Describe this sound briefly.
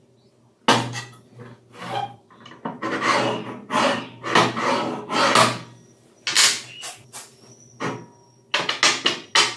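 Metal clicks, knocks and clatter of bolts, nuts and tools being handled while the metal sliding stand of an angle grinder stand is fitted and bolted to its base. Scattered single clicks, with denser bursts of rattling.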